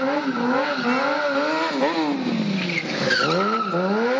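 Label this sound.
motorcycle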